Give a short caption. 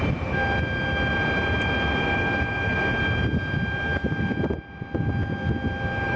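200 series Shinkansen standing at the platform with its equipment running: a steady rushing drone with a thin high whine on top.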